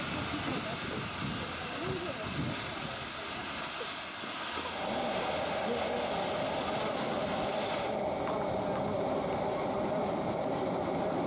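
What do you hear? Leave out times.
Severn Lamb 0-6-2 narrow-gauge steam locomotive hissing steam as it starts away.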